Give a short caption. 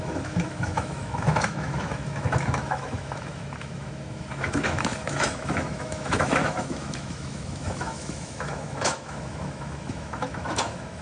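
Kobelco excavator's diesel engine running steadily under load, with irregular clanks and scrapes of the steel bucket working against rock.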